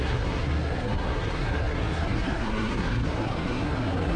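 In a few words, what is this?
wind noise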